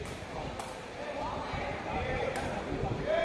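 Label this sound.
crowd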